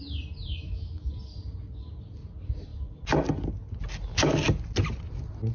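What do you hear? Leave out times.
Food-prep handling sounds with birds chirping in the background.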